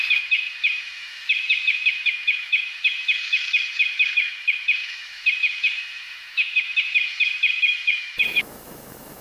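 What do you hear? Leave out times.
Underwater rushing noise.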